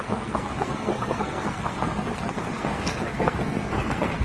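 Spicy broth boiling hard in a large wok with a whole fish stewing in it: a steady, dense bubbling full of small pops.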